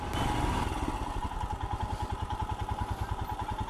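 Royal Enfield Himalayan's 411 cc single-cylinder engine: running under way at first, then, after a sharp click about a third of a second in, idling with a rapid, even beat.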